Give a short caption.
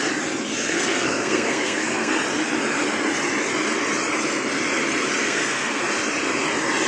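Long-handled propane torch burning with its flame held on charcoal briquettes to light them: a loud, steady rushing noise.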